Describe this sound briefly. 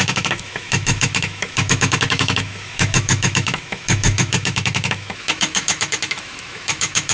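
A thin-bladed hand saw cutting a dovetail into a hardwood block in fast, continuous strokes that grow louder.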